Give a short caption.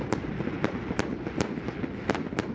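Fireworks going off in a rapid, unbroken barrage of sharp cracks and bangs over a constant low noise.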